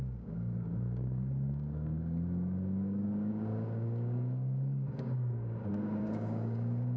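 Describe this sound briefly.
2021 Honda Civic Type R's turbocharged 2.0-litre four-cylinder accelerating hard, heard from the cabin. The engine note climbs in pitch, drops at each upshift (several times).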